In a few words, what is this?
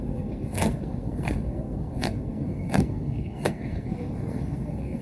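quail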